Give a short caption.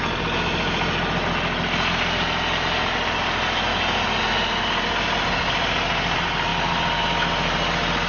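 Ford 1520 compact tractor's three-cylinder diesel engine running steadily as the tractor is driven.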